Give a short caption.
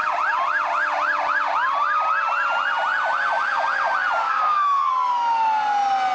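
Several passing fire engine sirens sound loudly and overlap, in a fast yelp.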